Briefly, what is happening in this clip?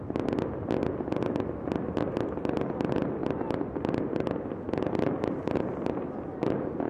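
Fireworks going off in a rapid, irregular run of sharp cracks and pops over a steady rumbling haze.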